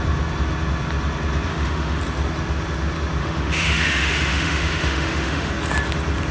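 JR West 105-series electric train standing at the platform, giving off a steady low electrical hum. About three and a half seconds in, a sudden hiss of compressed air starts and fades over two to three seconds, as the train gets ready to depart.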